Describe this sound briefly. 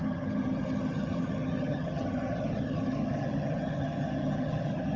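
Propane jet burner under a crawfish boil pot, running with a steady, loud, low rush.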